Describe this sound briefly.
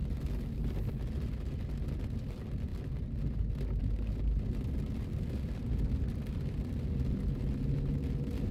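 Heavy rain drumming on a moving car's roof and windshield, heard from inside the cabin over a steady low rumble of engine and tyres on the wet road.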